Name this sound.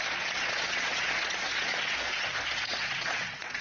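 audience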